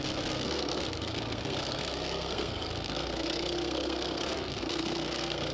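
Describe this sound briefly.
Honda CRF450X single-cylinder four-stroke dirt bike engine being ridden hard, its pitch rising and falling with the throttle.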